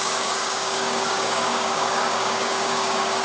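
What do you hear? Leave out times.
CNC router spindle running steadily while its small end mill cuts a clear plastic block, with a vacuum running on the extraction hose at the cut.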